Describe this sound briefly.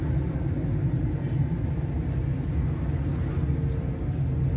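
Steady low drone of a car driving in city traffic: engine and tyre road noise, with no sudden changes.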